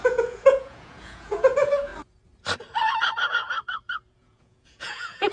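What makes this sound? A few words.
laughter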